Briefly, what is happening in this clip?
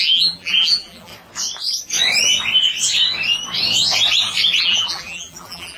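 A flock of European goldfinches twittering and chirping, many quick high notes overlapping in bursts with short lulls between.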